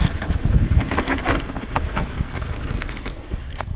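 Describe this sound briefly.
Mountain bike descending a dirt trail at speed: wind buffeting the microphone over the rumble of tyres on dirt, with the bike rattling and knocking sharply over bumps.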